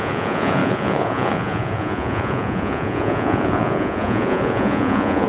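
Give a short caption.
Lockheed Martin F-35A Lightning II fighter jet, its single Pratt & Whitney F135 turbofan roaring loudly as it flies past.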